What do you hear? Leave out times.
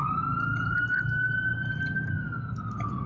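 Emergency vehicle siren wailing.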